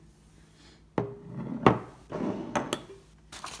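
A heavy glass candle jar with a metal lid being set down on a wooden table among other glass jars: a knock about a second in, a louder clink just after, then a few lighter clicks and some handling noise.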